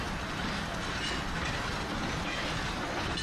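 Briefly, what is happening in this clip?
Small narrow-gauge steam locomotive running steadily toward the listener.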